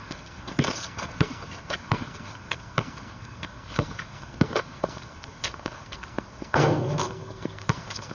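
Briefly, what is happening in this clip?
Basketball bounced on an asphalt court.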